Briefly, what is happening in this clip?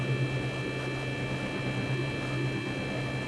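Sustained ambient drone from an electric guitar through effects pedals: a strong low hum with several steady high tones held above it and a grainy texture between, unchanging throughout.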